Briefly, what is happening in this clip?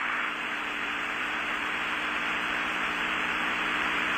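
Steady hiss with a low, steady hum underneath: the background noise of an old broadcast audio track.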